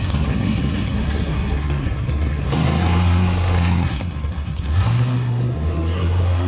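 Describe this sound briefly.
Formula Offroad hill-climb buggy engines revving hard on a steep dirt climb, held at high revs for a long stretch.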